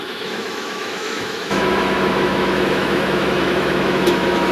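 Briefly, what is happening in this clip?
Steady engine hum and tyre noise inside the cab of a tractor-trailer truck driving on a wet road.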